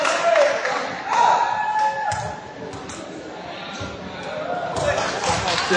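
Voices calling out in a large sports hall between rallies, with a few sharp knocks. The middle stretch is quieter.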